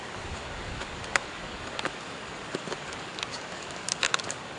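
Handling noise from a handheld camera while walking: scattered sharp clicks and crackles over a steady hiss, with a quick cluster of clicks about four seconds in and again near the end.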